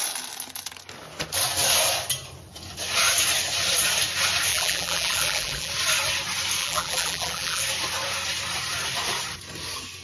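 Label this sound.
water tap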